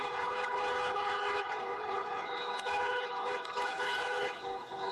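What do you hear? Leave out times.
Many car horns honking at once, held and overlapping, from a line of cars driving past: celebratory honking after a football victory.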